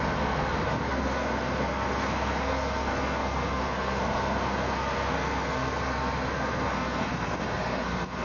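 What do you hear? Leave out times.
Heavy diesel engines of crawler side-boom tractors running steadily.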